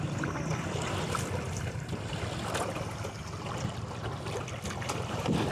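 Small waves lapping and trickling against the side of a small metal boat, with faint splashes as a crab line is drawn up out of the water.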